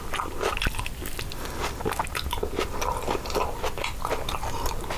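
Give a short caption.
Close-up chewing and wet mouth sounds of a person eating mutton curry and rice by hand.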